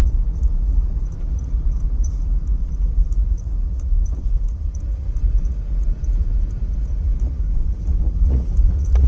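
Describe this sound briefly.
Low, steady rumble of a car's engine and tyres, picked up inside the cabin by a dashboard camera as the car drives.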